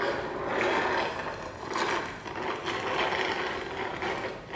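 Hot-wing sauce being slurped through a drinking straw from the bottom of a plastic takeout container: a noisy, gurgling suck that comes in uneven pulses.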